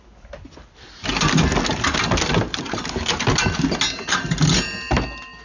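Things on cluttered garage shelves being shifted and rummaged through by hand while searching for a lamp: a busy run of knocks and clatter starting about a second in, with a brief ringing tone near the end.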